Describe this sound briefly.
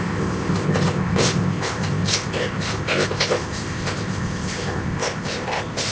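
White A4 paper being handled and worked by hand: scattered crisp rustles and small clicks, over a steady low hum.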